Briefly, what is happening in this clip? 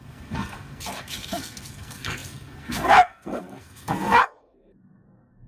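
A small poodle-type dog barking in play: a sharp bark, a quick run of short yips.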